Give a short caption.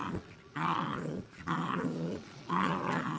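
An English Mastiff and a Morkie growling in play as they wrestle.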